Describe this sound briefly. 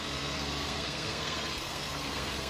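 Band sawmill running steadily, its blade cutting lengthwise through a large trembesi (rain tree) log.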